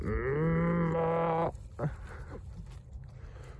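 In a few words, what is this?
cow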